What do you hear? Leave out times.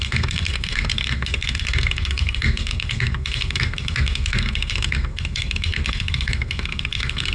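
Rapid, continuous typing on a Kage top-mount mechanical keyboard with a polycarbonate plate, Krytox-lubed linear BCP switches (Cherry top housing, cream stem, Gateron X bottom housing) and GMK keycaps. Dense keystrokes throughout.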